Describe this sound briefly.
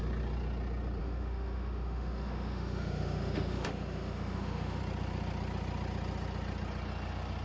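New Holland D95B XLT crawler dozer's diesel engine running, settling to a steady idle.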